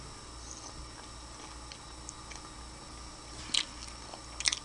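A person chewing a hard-shell taco filled with Salisbury steak and mac and cheese, mostly quiet, with a couple of short, sharp crackles in the last second and a half.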